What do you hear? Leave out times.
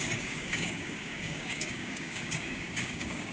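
Children's ride-on train running along a narrow miniature rail track, its wheels clicking over the rail joints.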